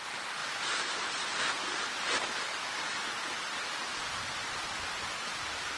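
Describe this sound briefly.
Nylon stuff sacks and a backpack rustling as gear is packed away.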